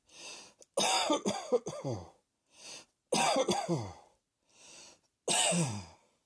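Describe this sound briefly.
A person coughing in repeated fits of several harsh coughs each.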